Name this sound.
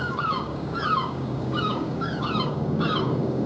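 bird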